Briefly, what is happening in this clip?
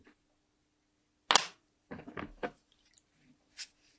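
Wire brush scrubbing the rust-stained metal shell of a vintage hand-cranked pencil sharpener wet with rust remover, in several scrubbing bursts.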